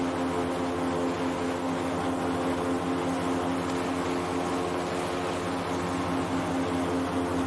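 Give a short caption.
Airboat engine and propeller running steadily at speed, loud.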